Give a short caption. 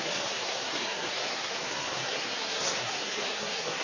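Running water of a woodland stream by a fish pool, a steady even rush.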